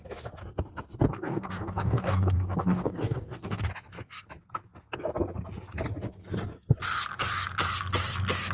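A cloth wiping and rubbing over a car's interior plastics and upholstery with interior cleaner, in irregular scraping, scratching strokes. About six and a half seconds in comes a quick run of about seven short hissing strokes, about three a second.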